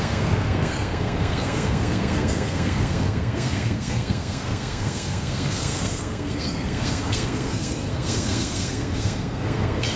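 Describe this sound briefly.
Norfolk Southern double-stack intermodal freight train's cars rolling past: a loud, steady rumble of steel wheels on the rails, with many brief high-pitched noises over it.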